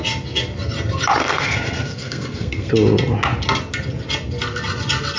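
Small metal parts clinking and scraping: broken pieces of a Toyota 2AZ-FE balancer shaft gear, its teeth stripped, knocking against the oily balancer housing as they are handled. There are many light clinks, with a brighter one about a second in.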